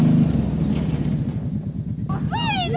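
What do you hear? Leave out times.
Riding lawn mower engine running.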